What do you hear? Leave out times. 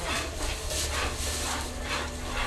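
Cattle mooing several times, over a low steady hum.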